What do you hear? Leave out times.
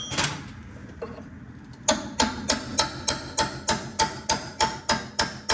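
Hammer blows on steel, driving a chisel into the welded top-hat section of a 1950 Ford F1's frame.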